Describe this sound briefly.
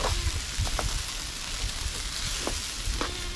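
Minced meat, onions and potatoes sizzling in a frying pan over a wood fire, with a metal ladle scraping and knocking against the pan as the food is stirred.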